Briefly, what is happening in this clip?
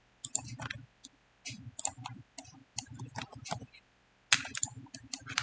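Scattered, irregular clicks of a computer mouse and keyboard, faint and close to the microphone.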